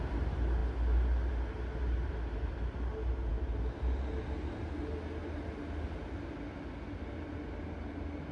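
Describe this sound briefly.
Train moving past along the platform.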